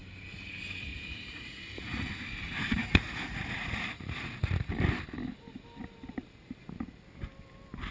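ATV engine running at low speed with rough rumbling from wind on the microphone, broken by a single sharp knock about two and a half seconds in; quieter and more scattered for the second half.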